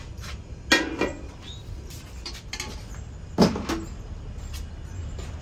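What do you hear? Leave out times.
Metal cookware being set down.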